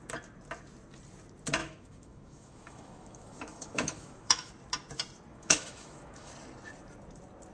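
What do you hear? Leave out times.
Hand mixing seasoned round steaks in a stainless steel bowl.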